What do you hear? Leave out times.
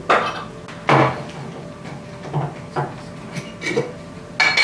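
Ice cubes rattling and clinking as they go into a cocktail glass.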